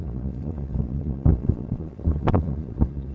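Strong wind buffeting the microphone in a steady low rumble, with two louder gusts about a second apart midway.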